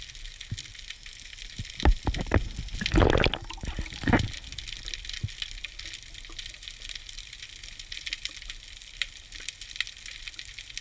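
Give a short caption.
Underwater sound inside a camera housing.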